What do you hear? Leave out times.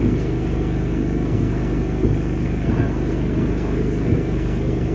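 Interior of a diesel single-deck bus: the engine's steady low drone heard from inside the cabin, with frequent short knocks and rattles from the bodywork and fittings.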